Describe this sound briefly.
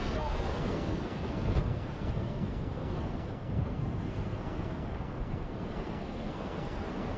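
Ocean surf breaking against a rock shelf and washing across it, a continuous rushing wash, with wind buffeting the microphone as a low rumble underneath.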